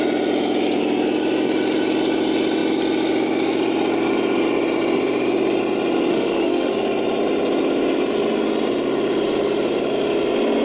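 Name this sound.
RC truck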